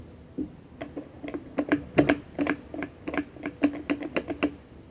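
A quick, irregular run of light clicking taps, about five a second, like fingers typing, stopping shortly before the end.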